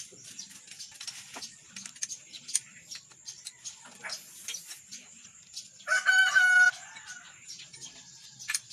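Scattered light metal clicks and taps from parts of a manual transmission being handled, and about halfway through a single brief rooster crow, the loudest sound.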